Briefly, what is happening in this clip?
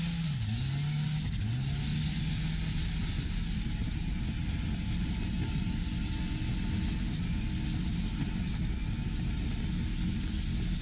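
Diesel engine of a Thai long-tail boat running at high speed, loud and steady, with water rushing past the hull.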